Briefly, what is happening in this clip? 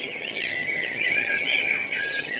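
Many small birds chirping and singing at once, a dense, constant tangle of short high calls and trills with no single bird standing out.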